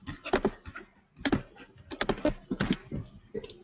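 A quick, irregular run of sharp clicks and knocks from a computer keyboard and mouse as an image is copied and pasted into a drawing program.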